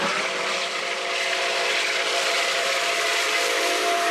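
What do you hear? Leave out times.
Nickel Plate Road 765's steam whistle blowing a chord of several tones over a steady hiss.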